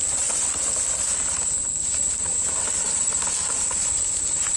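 Irregular crackling and rustling of dry sugarcane leaves as a loaded plastic toy dump truck is dragged over them on a string and a child's feet tread through them. A steady high insect drone runs behind.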